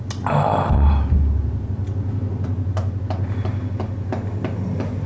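A loud, noisy breath out after a swig of cola, with a thud about a second in as the plastic soda bottle is set down on the table, then a few faint clicks.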